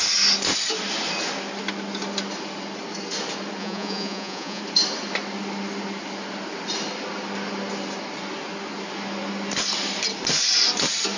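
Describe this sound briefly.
C-frame rivetless riveting (clinching) machine: a steady hum while it runs, broken by three groups of two or three short, loud strokes as the punch presses clinch joints into the corners of a galvanized sheet-metal frame.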